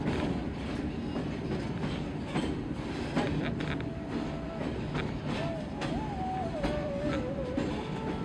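Train running along the track, heard from aboard, with the clickety-clack of its wheels over the rails and frequent sharp clicks. A wavering high tone comes in about halfway through.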